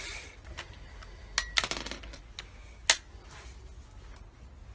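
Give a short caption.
Handling noise of a .22 LR bolt-action rifle being lifted away after a shot: a rustle.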